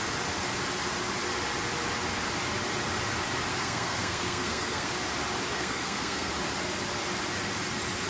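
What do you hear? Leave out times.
A french-fry production line running: a steady, even rushing machine noise with faint constant hum tones and no change in level.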